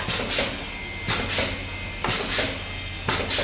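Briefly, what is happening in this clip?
Automatic tube cutting machine running with a steady low hum.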